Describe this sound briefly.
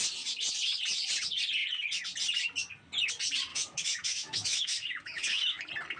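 Budgerigars chattering and squawking.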